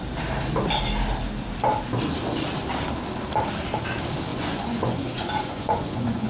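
A metal utensil stirring in a cooking pot, clinking against it repeatedly over a faint hiss, with three clinks louder than the rest.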